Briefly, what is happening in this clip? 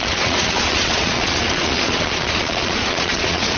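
Heavy rain falling steadily, a dense even hiss with many separate drop hits close by.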